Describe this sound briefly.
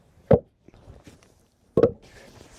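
Wooden 4x6 timbers being set down and stacked into a cribbing tower: a long run of irregular, hollow wood-on-wood knocks.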